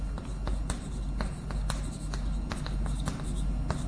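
Chalk writing on a blackboard: a faint run of short, irregular taps and scratches as characters are written.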